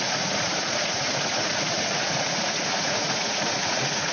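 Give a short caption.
Steady rushing and splashing of spring water falling from a carved dragon-head spout, a small waterfall.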